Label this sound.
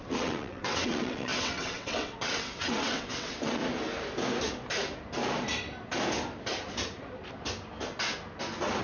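workshop knocking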